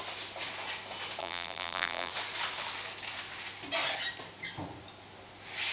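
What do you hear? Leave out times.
Dishes and cutlery clinking as they are handled at a kitchen counter and sink.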